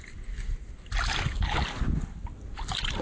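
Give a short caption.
A hooked redfin perch splashing and thrashing at the water's surface beside a kayak as it is reeled in on a spinning reel.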